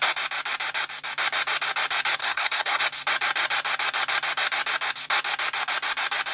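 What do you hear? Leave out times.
P-SB7 Spirit Box radio scanning through radio stations, giving a loud, continuous rasping static that is chopped rapidly and evenly.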